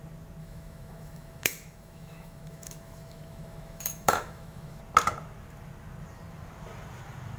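About four sharp clicks from hand work on a pine bonsai being wired with aluminium wire, spaced between one and a half and five and a half seconds in, over a low steady hum.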